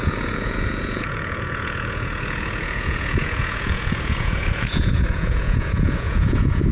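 MD 520N NOTAR helicopter hovering overhead, its steady turbine and rotor noise heard from a distance, with an uneven low rumble that grows heavier in the last couple of seconds.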